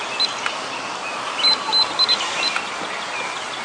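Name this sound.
outdoor ambience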